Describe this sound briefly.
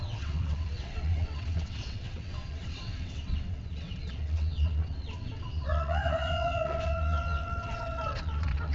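Birds chirping in many short, quick, high notes throughout.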